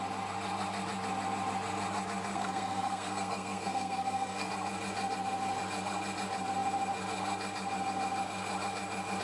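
Metal lathe running as it turns a metal workpiece: a steady machine hum with a slow, even pulsing.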